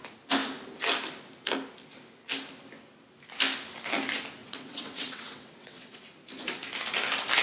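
Paper-and-plastic crackling of vinyl decal backing and tape being peeled and crumpled by hand, in a string of short bursts, with a longer crackling stretch near the end.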